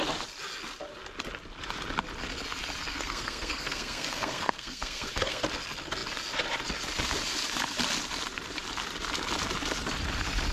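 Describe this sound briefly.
Mountain bike tyres rolling fast over dry leaf litter and packed dirt, with the rattle and knocks of a Canyon Strive enduro bike's chain and frame over roots and bumps.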